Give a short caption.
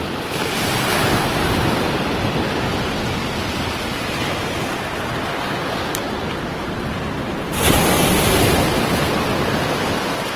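Sea waves breaking and washing up the beach.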